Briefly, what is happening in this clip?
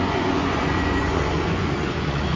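Street traffic: a steady low engine hum.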